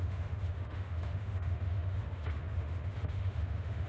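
A steady low hum fills the background, with a few faint soft ticks as tarot cards are handled.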